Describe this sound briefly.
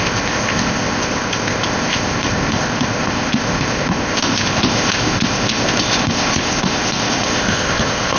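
A steady low hiss with a few scattered small clicks.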